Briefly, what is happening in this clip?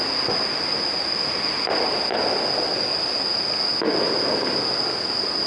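Aerial firework shells bursting.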